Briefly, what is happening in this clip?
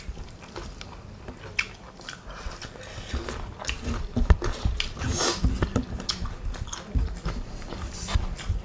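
Two people chewing and biting a hand-eaten meal of spicy pork and rice, with irregular crunches and clicks of eating.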